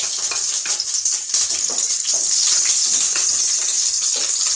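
Chopped garlic and green chillies sizzling in oil heated on high flame, with a steady high hiss and many small crackles, stirred with a wooden spatula in a nonstick pan.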